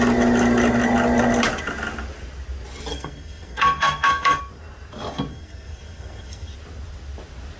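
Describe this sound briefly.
Drill press running and boring into a steel knife blank and a wooden handle block.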